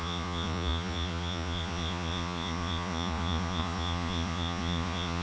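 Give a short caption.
Diesel locomotives of a pair of EMD GP-series 'Geeps' approaching slowly, their engines' low drone growing steadily louder. Crickets chirp in a rapid, even pulse over it.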